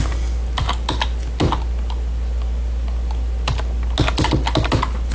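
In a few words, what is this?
keyboard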